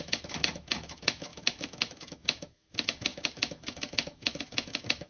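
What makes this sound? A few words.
typewriter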